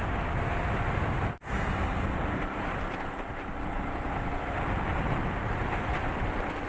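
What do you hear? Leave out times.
Steady wind rush and engine and road noise from a motorcycle riding at speed.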